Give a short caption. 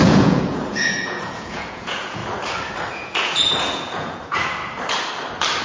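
Table tennis rally: the ball clicks sharply off the table and the rackets.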